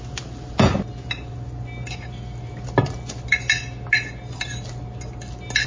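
A heavy cast-iron pot lid set down with a loud clank about half a second in, then a metal fork scraping and clinking against a ceramic dish and the pot rim as chicken is tipped into the pot: a handful of sharp clinks, over a steady low hum.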